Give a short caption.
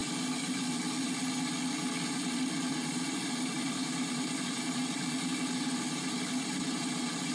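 Racing car engine running loud and steady at an unchanging pitch.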